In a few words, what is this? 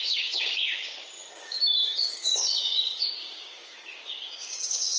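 river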